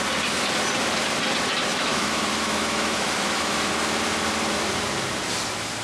Machinery Construction working
Construction saw basic-waveform machinery
basic-waveform, Construction, machinery, saw